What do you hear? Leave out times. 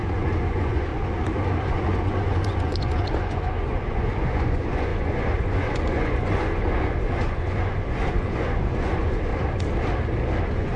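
Steady rushing and rumbling of a road bike (Canyon Aeroad) ridden uphill on tarmac: wind across the action camera's microphone and tyre noise from the road.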